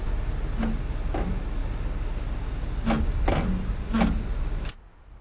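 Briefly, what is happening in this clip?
Ford F-250 pickup's engine running low as the truck creeps up onto plastic leveling ramps in four-wheel-drive low.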